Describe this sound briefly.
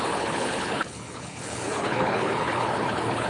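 Fire engine's engine running steadily, under a dense rushing noise.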